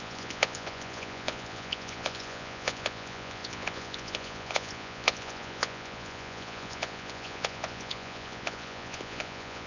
Herserange, France - Rain symphony - VI - Andante
This is a one hour sound of the rain onto the gigantic roofs of an abandoned factory. This warehouse is the Herserange wire drawing plant, located in Lorraine, France. It has been in a state of abandonment for 20 years. In 1965, Longwy area was the lifeblood of 26,000 steelmakers. Today, absolutely everything is dead. Areas are devastated, gloomy and morbid.
Fortunately, I had the opportunity to make a poetic visit, since I had the rare and precious opportunity to record the rain in all its forms. The gigantic hangar offers a very large subject, with many roof waterproofing defects.
I made two albums of this place : a one-hour continuity of rain sound (the concerto) and a one-hour compilation of various rain sounds (the symphony). Here is the sound of the symphony.
VI - Andante